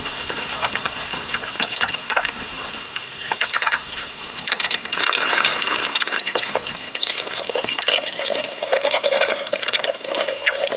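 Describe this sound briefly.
Hand tools and parts being handled while a LOTMAXX SC10 3D printer kit is put together: scattered light clicks, taps and scrapes of a screwdriver and a hex key against screws and the printer's metal base and frame.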